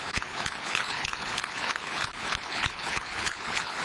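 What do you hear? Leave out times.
Large concert audience applauding steadily, a dense patter of many hands clapping.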